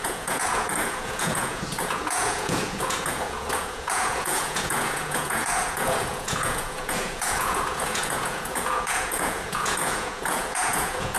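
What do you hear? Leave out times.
Table tennis ball clicking over and over as a ball machine feeds backspin balls.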